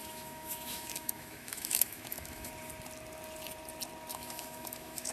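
Galápagos giant tortoises biting and chewing a piece of crisp green food: irregular wet crunches, the loudest about one and a half seconds in.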